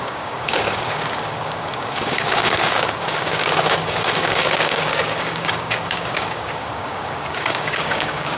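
Blue jays' wings flapping as they take off from a ground feeding spot, in several flurries over the first half or so, among scattered sharp clicks and rustles.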